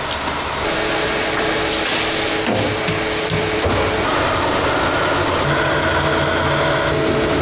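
Electric rice mill grinding soaked rice into flour: a steady motor hum with a faint whine, and a few sharp knocks in the first half.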